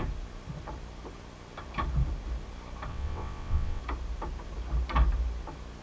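Irregular sharp clicks and taps, a dozen or so, with low bumps underneath, from hands and gear knocking on the fibreglass deck and fittings of a small fishing boat while a landed fish is handled.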